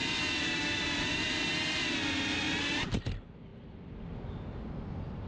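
FPV quadcopter's motors whining steadily, heard from the GoPro mounted on the drone. About two and a half seconds in, a few sharp knocks as the drone comes down on the ground, and the motor whine cuts off.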